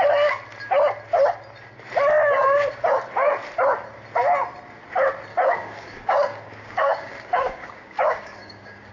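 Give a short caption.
Rabbit hounds barking and yipping on the trail of a swamp rabbit.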